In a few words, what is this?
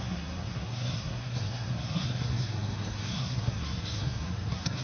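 animal call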